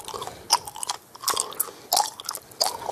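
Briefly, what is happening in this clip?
Bubble gum chewed close to the microphone: irregular sticky mouth smacks and clicks.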